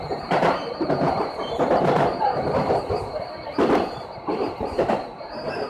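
Electric commuter train rolling slowly over pointwork, its wheels knocking and clattering several times on the rail joints and crossings, under a steady high-pitched whine, as heard from inside the driver's cab.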